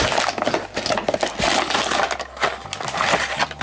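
Clear plastic blister packaging crinkling and crackling as it is handled and pulled open, in a dense run of irregular crackles.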